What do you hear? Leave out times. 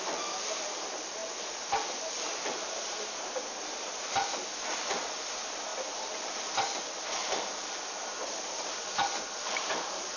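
Full-pneumatic dal pouch packing machine running.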